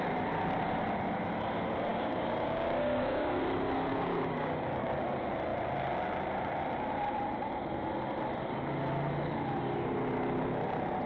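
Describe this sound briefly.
Pack of enduro race cars running laps on a paved oval: a loud, continuous engine din, with engine pitches drifting up and down as cars come past.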